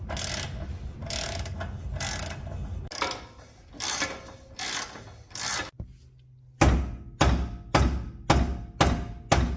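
Rasping strokes of a ratchet wrench working a nut on the steering linkage. After a short pause comes a steady run of mallet blows, about two or three a second, on a stuck tie rod end that won't come out of the spindle.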